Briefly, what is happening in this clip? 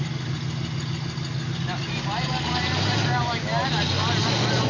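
Full-size Ford Bronco's engine running at low revs as it crawls through a rocky creek bed.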